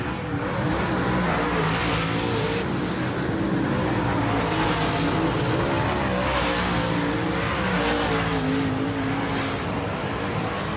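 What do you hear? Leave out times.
Dirt-track modified race cars' V8 engines running hard around the oval, the sound swelling several times as cars pass close by one after another.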